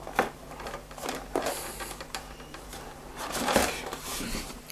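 Hands handling and fitting parts on an EPO foam RC delta-wing airframe on a tabletop: a few light taps and scrapes of foam and plastic, the loudest a little before the end.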